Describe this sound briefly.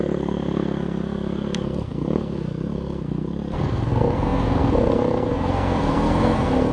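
Off-road motorcycle-type engine running and revving up and down as it rides a muddy trail, with scraping and clattering from mud, water and debris hitting the machine.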